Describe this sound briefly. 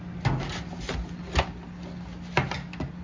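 Gloved hands squishing and kneading raw ground-meat meatloaf mixture in a plastic bowl.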